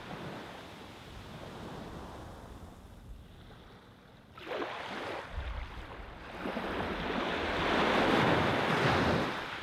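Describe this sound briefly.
Ocean waves breaking and washing onto a shore.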